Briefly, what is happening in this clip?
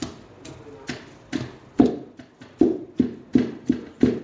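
Wooden spoon knocking and scraping against the side of a stainless steel pot while stirring thick date paste with ghee.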